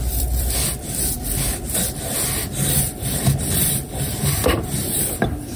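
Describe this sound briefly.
Wooden rolling pin rolled back and forth over doughnut dough on a countertop: repeated rubbing strokes with scattered light knocks.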